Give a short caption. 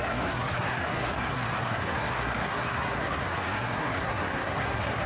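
Diesel engines of a line of bonneted prime movers rolling slowly past, a steady, even rumble with no distinct events.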